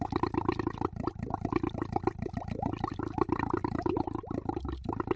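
Boat engine running with rapid, uneven pulses and water sounds, with a brief dip about four and a half seconds in.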